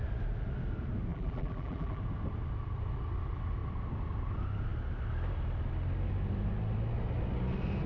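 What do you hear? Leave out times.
Motorcycle engine and wind noise while riding. The engine's pitch sags and climbs again several times as speed and gears change.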